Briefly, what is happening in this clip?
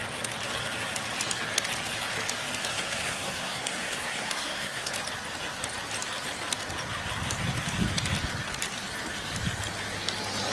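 G-scale model trains running on the track, a steady rolling rumble with many small clicks throughout.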